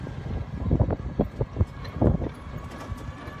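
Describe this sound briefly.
A vehicle's engine running steadily while under way.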